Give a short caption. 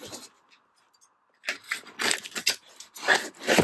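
Scissors cutting through the packing tape on a cardboard shipping carton, with the cardboard scraping and crunching as the box is handled. It comes in several bursts with short pauses between them.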